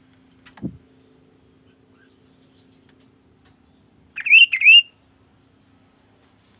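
Kaso-kaso (chestnut-capped babbler) giving a loud call of two quick swooping whistled notes, each dipping and rising, about halfway through. A soft thump comes about a second in.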